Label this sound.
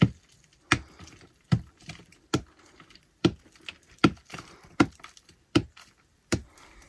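rock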